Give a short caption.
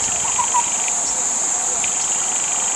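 Steady high-pitched drone of insects in roadside jungle vegetation, with a few faint short chirps over it.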